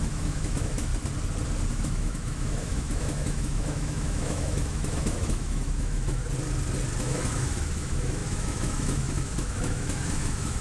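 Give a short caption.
Trials motorcycle engines running steadily as the bikes are ridden through a concrete culvert pipe.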